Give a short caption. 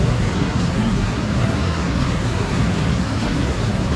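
Steady rushing roar of a waterfall and rapids, heavy in the low end.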